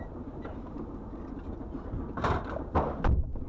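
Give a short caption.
A fire engine's engine running, heard from inside its cab as a steady low rumble, broken by sharp knocks and bangs.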